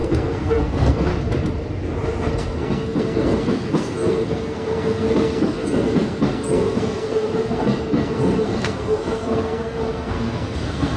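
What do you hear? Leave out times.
Kintetsu electric train running and gaining speed over the points, seen from its driving cab. There is a steady electric whine that rises gently in pitch, under wheels clattering over rail joints and switches.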